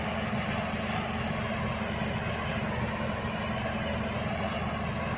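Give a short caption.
New Holland TC5070 combine harvester running at a steady pitch as it cuts barley: an even diesel drone that does not rise or fall.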